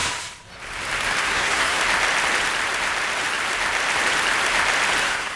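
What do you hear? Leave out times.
A rhythmic 'ha ha ha' laugh.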